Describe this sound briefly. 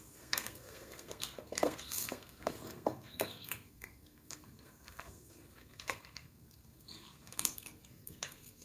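Two kittens crunching dry kibble: a quick, irregular run of small crunches and clicks as they chew.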